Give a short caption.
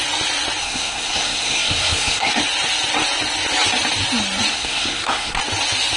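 Mashed roasted eggplant being stirred into frying onion-tomato masala in a steel pan: a steady sizzle under the scraping of a perforated metal spoon against the pan, with a few sharp knocks of the spoon on the pan now and then.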